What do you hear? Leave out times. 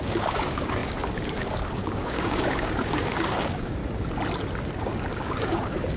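Oars dipping and pulling through water as a small boat is rowed.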